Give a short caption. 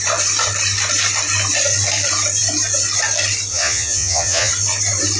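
Wire whisk stirring a milk pudding cooking in a stainless steel pot, the wires ticking and tapping irregularly against the pot, faint, over a steady hiss.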